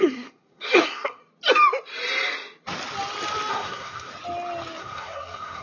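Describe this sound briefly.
A man sobbing and wailing in short, broken bursts of voice with gliding pitch.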